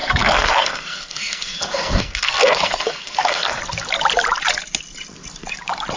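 Water trickling and splashing around a small fishing boat, in irregular swells.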